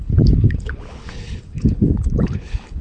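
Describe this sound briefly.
Shallow water sloshing and splashing irregularly as a trout is held in it by hand and released.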